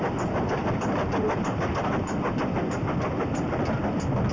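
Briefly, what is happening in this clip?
Steam-hauled heritage train running, heard from an open carriage window: a steady, loud rumble with an even, rhythmic beat.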